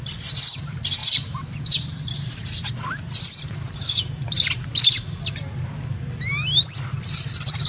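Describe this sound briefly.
Newborn macaque giving shrill, high-pitched distress cries in repeated bursts.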